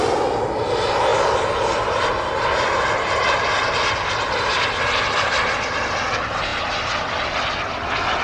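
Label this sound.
model jet turbine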